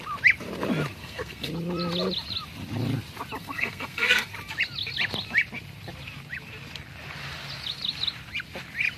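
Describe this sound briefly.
Ducks and other farmyard fowl calling: short high chirps and squeaks come in small clusters.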